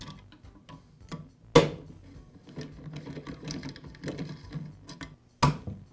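Long hex driver working the screws out of a flooring stapler's base plate: scattered light metal clicks and ticks as the tool turns and shifts in the screw holes. There are two sharp knocks, about one and a half seconds in and about five and a half seconds in.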